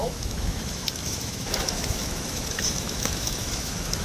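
Wood campfire burning, crackling with a few scattered sharp pops over a steady hiss.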